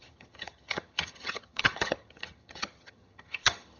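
Tarot cards being handled and shuffled by hand: a string of irregular, sharp card snaps and flicks, with two louder ones about two seconds and three and a half seconds in.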